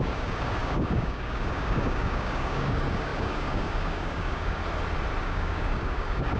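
Wind buffeting the microphone of a moving camera: a steady, loud rush, heaviest in the low end, with uneven gusty thumps, over road noise.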